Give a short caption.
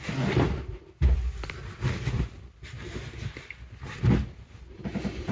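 Bedding being handled: a duvet and pillows pulled about and rustling, with a few soft thumps.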